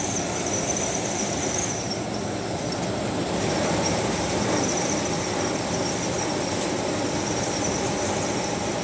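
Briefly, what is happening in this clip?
Metro train running.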